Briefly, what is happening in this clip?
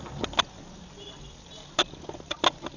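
Broken pieces of white slate clicking and clacking against each other and the metal basin as they are handled in water, with occasional soft water swishes.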